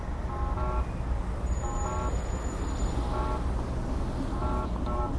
beijing, centre, traffic light sounds
beijing cityscape - traffic lights in the evening
soundmap international
project: social ambiences/ listen to the people - in & outdoor nearfield recordings